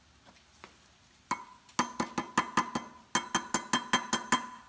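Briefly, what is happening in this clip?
Steel brake caliper bracket struck repeatedly with a small hand tool: a couple of single knocks.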